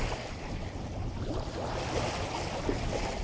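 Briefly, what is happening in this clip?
Waves washing in at the water's edge, swells of noise rising and fading at irregular intervals, over a steady low rumble.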